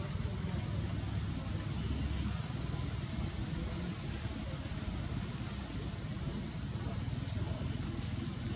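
A steady, high-pitched hiss with a low rumble beneath it.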